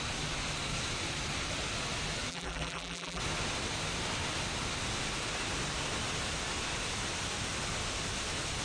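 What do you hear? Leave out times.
Car assembly plant floor noise: a steady rush of machinery and air handling.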